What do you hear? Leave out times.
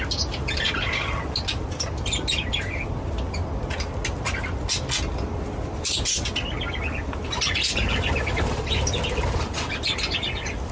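Budgerigars chirping in short, scattered high calls, with occasional wing flutters.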